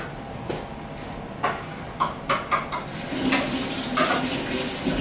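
Kitchen clatter of dishes and utensils being handled: a run of light knocks and clicks, joined about three seconds in by a steady hiss that lasts to the end.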